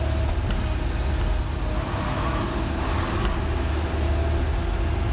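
Hitachi Zaxis 130 excavator's diesel engine running steadily under hydraulic load as the boom and arm are worked, heard from inside the cab, with a steady whine over a low drone.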